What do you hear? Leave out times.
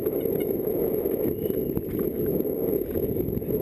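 Downhill mountain bike racing over a rocky dirt track, heard through the rider's action camera: a constant rush of wind and tyre rumble with chassis rattle.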